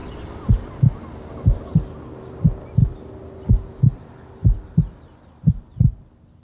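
A slow heartbeat, each beat a double thump, about one a second, over a faint hum and hiss that fade away; the beats stop suddenly near the end.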